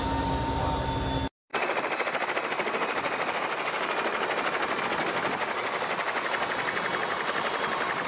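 Helicopter first heard from inside the cabin as a steady engine and rotor hum, then, after a short break, heard from outside on the ground as a fast, even chop of the turning rotor.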